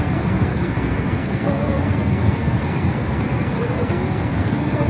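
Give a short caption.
Street traffic noise with vehicles running past.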